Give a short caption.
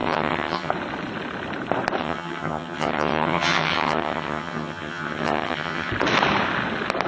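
Fireworks and firecrackers going off: scattered sharp bangs, some in quick clusters, with stretches of crackling.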